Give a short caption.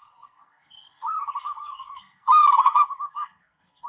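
Zebra dove (perkutut) cooing.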